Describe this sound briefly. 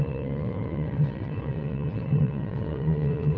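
Public transport vehicle in motion: a steady running rumble with a motor whine that slowly falls in pitch, as when the vehicle slows, and a few light knocks.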